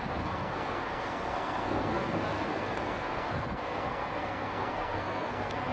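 Steady, loud rushing background noise with a low hum beneath it.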